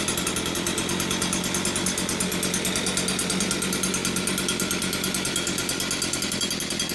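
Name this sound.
leaf blower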